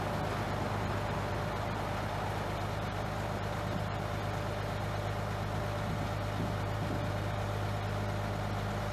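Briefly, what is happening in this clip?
Cummins ISC 8.3-litre inline-six turbo diesel of a Ford L8000 dump truck idling steadily.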